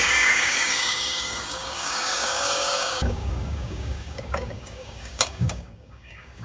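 Handheld electric angle grinder with a sanding disc grinding the wooden handle of a knife: a loud, steady hiss over the motor's whine that stops abruptly about halfway. After that come a few light clicks and knocks as a steel C-clamp is fitted over the handle.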